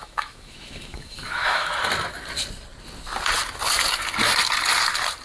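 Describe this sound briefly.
Chunky aroid potting mix of orchid bark and compost crunching and rustling as it is handled and backfilled into a pot.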